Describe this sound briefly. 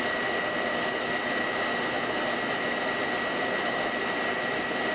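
Hand-held hair dryer running steadily, a constant rush of air with a thin high whine held on one pitch.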